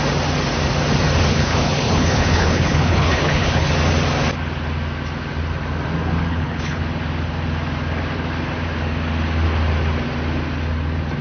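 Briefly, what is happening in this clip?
A boat engine running steadily as a low hum, under a rush of wind and water noise.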